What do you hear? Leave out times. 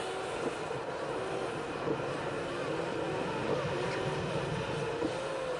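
Steady road and engine noise inside a car cruising on an expressway.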